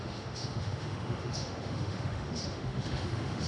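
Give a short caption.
Outdoor ambience.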